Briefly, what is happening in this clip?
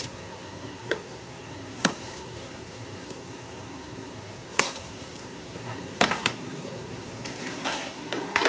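Dishes and metal utensils clinking and knocking now and then over a steady background.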